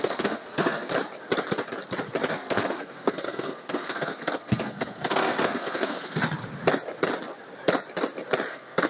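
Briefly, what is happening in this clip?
Aerial fireworks bursting overhead in a rapid, unbroken barrage of bangs and crackles.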